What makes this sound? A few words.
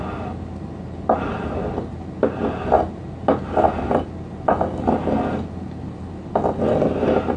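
spatula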